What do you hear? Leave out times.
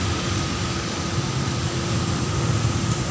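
Motor scooter riding in town traffic: its engine running steadily under wind and road noise.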